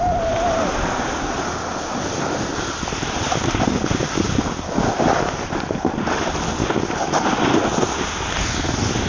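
Wind buffeting the microphone while sliding fast down a packed-snow ski slope, with rough scraping and knocks of the ride over the snow that come thickest in the middle of the run.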